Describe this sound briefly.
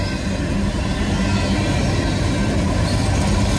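A freight train's autorack and boxcars rolling past: a steady rumble and clatter of steel wheels on the rail, with brief high-pitched wheel squeals.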